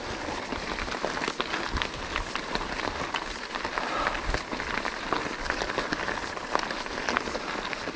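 Mountain bike on a loose, stony trail: steady crunching of tyres over gravel, dotted with many small clicks and rattles.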